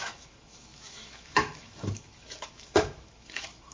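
Oiled bread dough being turned and pressed by hand in a stainless steel mixing bowl: wet squelching and slapping, with a few sharp knocks, the loudest about one and a half seconds in and again about three seconds in.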